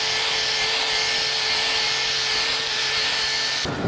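Angle grinder with a wire wheel running steadily against rusted iron, scrubbing rust off an old band saw's adjustment screw and bracket: a steady high whine with the hiss of wire on metal. It cuts off suddenly near the end.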